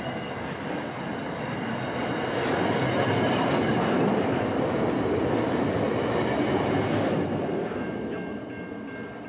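Freight train wagons rolling past at track level, their steel wheels running and clattering on the rails. The last wagon passes about eight seconds in, and the sound then fades as the train moves away.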